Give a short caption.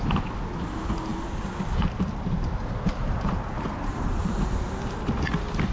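Wind buffeting the camera microphone and road rumble while riding a small electric two-wheeler over pavement. Frequent small rattles and clicks come from the handlebar and camera mount as it rolls over the rough surface.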